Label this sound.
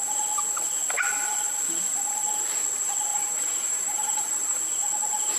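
insects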